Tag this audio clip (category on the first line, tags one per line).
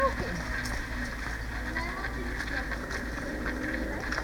Soundscapes > Nature
weather-data
nature
raspberry-pi
field-recording
Dendrophone
natural-soundscape
artistic-intervention
sound-installation
alice-holt-forest
data-to-sound
modified-soundscape
phenological-recording
soundscape